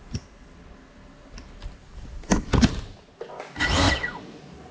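Small FPV cinewhoop drone crashing: a few light knocks, then two sharp impacts about two seconds in, and a brief rasping burst about three and a half seconds in as it comes to rest on a tabletop.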